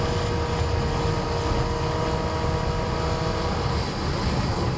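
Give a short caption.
Sport motorcycle engine running hard at speed under heavy wind rush on the microphone. The engine note climbs, holds steady for a long stretch.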